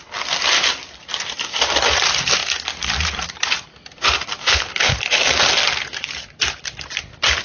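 Greaseproof paper crinkling and crumpling in irregular bursts as hands press and fold it into a dish to line it. It cuts off suddenly near the end.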